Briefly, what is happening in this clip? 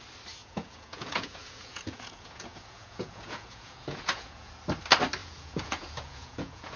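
Footsteps going down a staircase and onto a debris-strewn floor.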